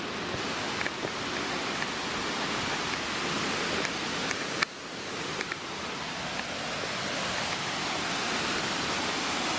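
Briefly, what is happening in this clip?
Rushing whitewater of river rapids, a steady hiss that grows slowly louder. A few short clicks break in at points.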